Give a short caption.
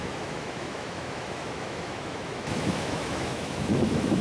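Hogs Back Falls in full spring flood: a loud, steady rush of whitewater.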